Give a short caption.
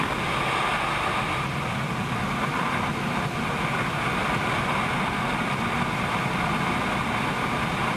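Steady rush of airflow and jet engine noise picked up outside, under the fuselage of a Boeing 777F on approach, with its GE90 engines running and the landing gear extended.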